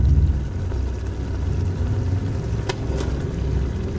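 Tomato-onion masala simmering in an aluminium pot on the stove, a steady low rumble. Two sharp clicks close together about three seconds in, as raw chicken pieces go into the pot.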